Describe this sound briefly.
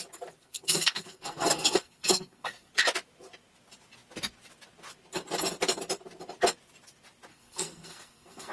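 Metal bar clamps being loosened and pulled off a bent-wood lamination form, clanking and rattling against each other and the wood.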